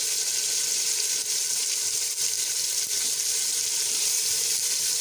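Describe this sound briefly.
Marinated mutton sizzling as it fries in hot ghee with browned onions and tomatoes in a pot, a steady hiss.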